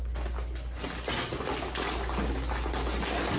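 Crumpled kraft packing paper rustling and crinkling as a hand digs into a cardboard shipping box, in a dense run of irregular crackles.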